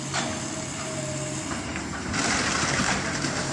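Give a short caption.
Komatsu hydraulic excavator's diesel engine running, its note rising and falling with load, as the machine tears into a wooden building.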